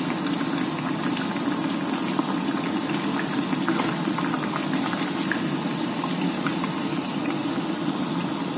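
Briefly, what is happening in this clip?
Chana dal vadas deep-frying in hot oil: a steady bubbling sizzle through the whole stretch, with a few light clicks.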